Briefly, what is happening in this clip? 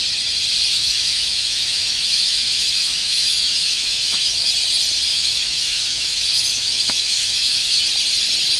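Massed calling of a huge flock of migratory waterbirds, thousands of voices merging into a continuous high-pitched hiss-like chorus that grows slightly louder as more birds take to the air.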